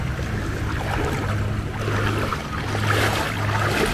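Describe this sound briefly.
Small waves lapping and water washing in shallow sea water, with wind rumbling on the microphone.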